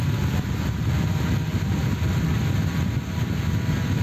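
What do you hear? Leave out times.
Small brushed DC motor driving a propeller, run through a joystick-controlled Arduino and homemade ESC.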